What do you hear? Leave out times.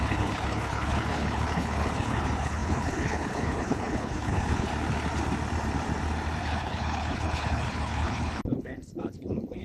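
New Holland 3630 tractor's three-cylinder diesel engine running steadily under load as it works its front dozer blade through loose soil, growing gradually louder.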